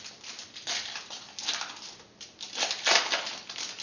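Foil wrapper of a trading-card pack crinkling in the hands as the pack is opened, in several short bursts, the loudest about three seconds in.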